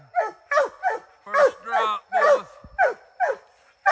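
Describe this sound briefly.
Treeing Walker coonhounds barking treed at the base of a tree.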